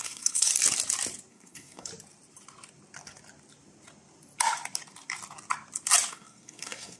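Thin plastic wrappers crinkling as they are handled and torn open, in bursts: a long crackly stretch in the first second or so, then two shorter bursts later on.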